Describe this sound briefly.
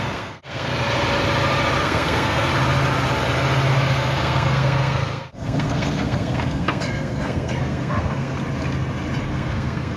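Claas Arion 610 tractor's six-cylinder diesel engine running steadily under load while pulling a plough, with two brief breaks in the sound.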